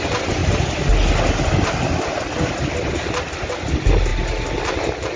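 Strong wind buffeting the microphone in rumbling gusts, about half a second in and again about three and a half seconds in, over the steady wash of waves breaking on a rocky shore.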